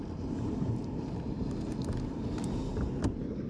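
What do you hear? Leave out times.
Steady, rough rumble of wind and choppy water around an open fishing boat.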